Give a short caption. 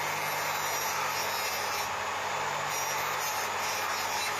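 Bench grinder motor running steadily with a low hum while a motorcycle fork leg is held and turned against its fine abrasive wheel, the wheel scuffing the metal's surface to key it for new paint.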